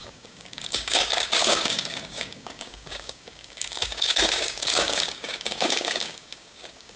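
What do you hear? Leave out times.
Trading-card pack wrappers being torn open by hand and crinkled, one pack after another.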